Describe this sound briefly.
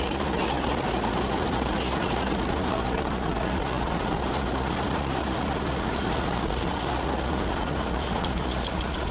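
MBTA Red Line subway train running through a tunnel, heard from inside the car: a loud, steady rumble of wheels on rail and running gear.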